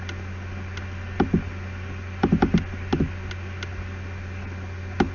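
Computer mouse clicking in short clusters of one to four clicks: right-clicks and menu picks. Under the clicks runs a steady low hum.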